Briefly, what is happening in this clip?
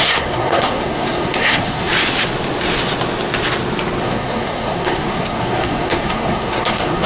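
Metal crepe spatula scraping and tapping on a round crepe griddle as a thin crepe is loosened and folded.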